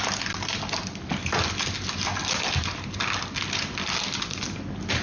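Plastic wrapping crinkling and rustling in irregular crackles as it is handled around a piece of sugar paste.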